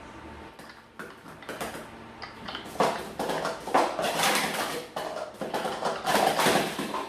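Hard plastic sport-stacking cups (Speed Stacks PS2X gold) clattering and clicking as they are rapidly stacked up and down in a timed run. A few scattered clicks come about a second in, and a fast, loud continuous clatter starts about three seconds in.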